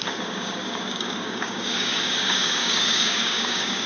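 Sauce poured into a hot pan of browning chicken wings, sizzling and spitting as it hits the pan. The sizzle swells about two seconds in.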